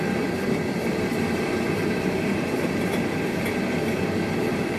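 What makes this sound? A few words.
hammer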